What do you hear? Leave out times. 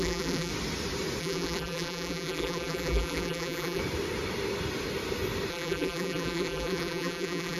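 Electric freight train passing close by.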